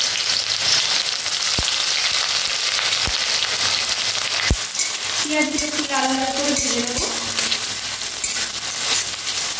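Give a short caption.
Chopped onions sizzling steadily in hot mustard oil in an aluminium kadai.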